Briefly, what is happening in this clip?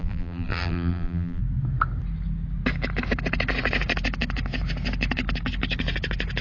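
Small plastic building-block toy car with plastic wheels pushed by hand across gritty dirt.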